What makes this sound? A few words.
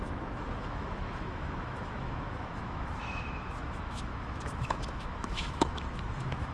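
outdoor ambience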